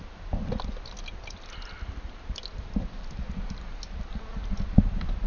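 Thick meat stew being pushed with a fork out of a plastic container into a metal billy pot: wet plops as lumps drop in, with small scrapes and clicks of the fork. Several soft thumps, the loudest near the end.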